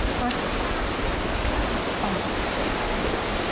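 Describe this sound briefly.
Steady, even outdoor hiss from the sea and the vegetation around.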